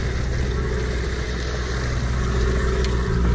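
A large sportfishing boat's engines running steadily, with a hiss of water washing along the hull.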